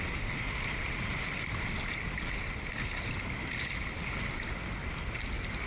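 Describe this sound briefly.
Wind buffeting the microphone with small waves lapping on choppy water, faint and slowly fading.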